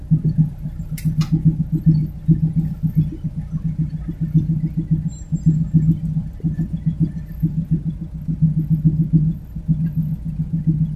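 Chevrolet Opala engine idling from inside the cabin, with a fast, uneven pulsing beat. A single sharp click about a second in.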